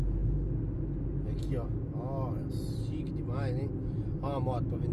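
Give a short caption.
Steady engine and tyre rumble heard inside the cabin of a vehicle driving slowly along a paved road.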